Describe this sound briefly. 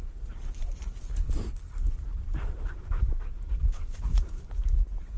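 Repeated panting breaths close to the microphone, over a steady low rumble and scattered rustles and steps through dry grass and brush.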